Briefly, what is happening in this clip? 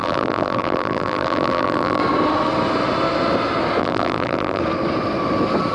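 Electric bike motor whining while riding on a dirt trail.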